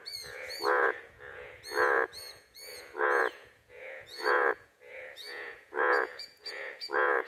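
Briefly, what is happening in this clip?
Male Indian bullfrog croaking, its vocal sac puffing out with each call.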